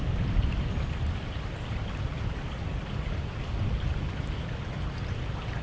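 Wind buffeting the camera's microphone: a steady rumbling rush with a fluttering low end and a hiss of air over it, with no breaks.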